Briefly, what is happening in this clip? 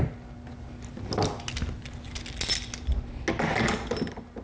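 Steel locking C-clamps being handled and clamped onto a plastic hinge jig on a wooden door: scattered metallic clicks and clinks.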